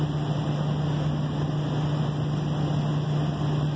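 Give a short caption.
Steady low drone of ship machinery: a constant low hum over an even wash of noise, unchanging throughout.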